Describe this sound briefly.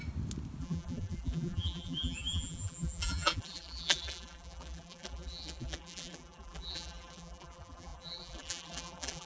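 A small wood campfire crackling.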